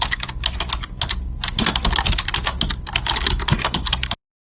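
Rapid, irregular keystrokes of typing on a computer keyboard, cutting off suddenly a little after four seconds in.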